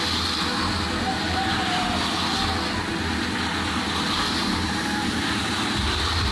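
Subaru car spinning donuts on asphalt: the engine held at high revs with the driven tyres spinning and smoking, the tyre noise swelling and fading about every two seconds as the car circles. The engine gets louder near the end, and a held squeal of about a second rises in and falls away.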